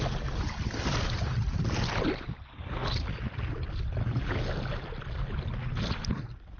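Water rushing and splashing along the hull of a small wooden sailboat moving under sail, surging and easing with the waves, over a steady low rumble. The rush drops away briefly twice, a little before halfway and near the end.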